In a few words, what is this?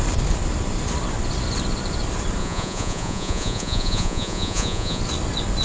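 bird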